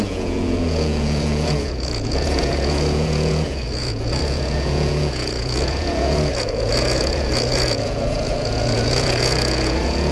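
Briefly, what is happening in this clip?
Audi Sport Quattro S1's turbocharged five-cylinder engine, heard from inside the cabin, driven hard, its note climbing and dropping again and again through gear changes.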